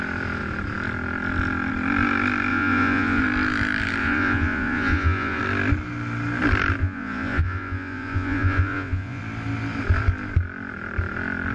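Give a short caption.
Race quad's engine heard from on board, revving up and dropping off with the throttle as it is ridden hard over a dirt track, with short knocks and clatter here and there.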